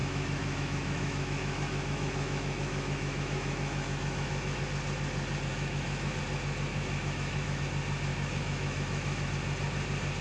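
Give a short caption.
Steady low machine hum, unchanging in pitch and level.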